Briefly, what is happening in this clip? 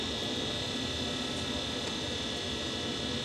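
Steady background hum with a constant high buzz, unchanging, with no distinct knocks or clicks.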